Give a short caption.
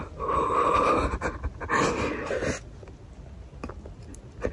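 A woman's heavy breathing close to the microphone.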